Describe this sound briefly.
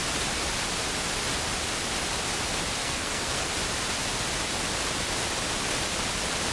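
A waterfall's steady rushing noise, even and unchanging throughout.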